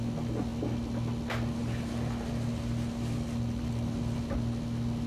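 A steady low mechanical hum, with a few faint ticks and one sharp click about one and a half seconds in.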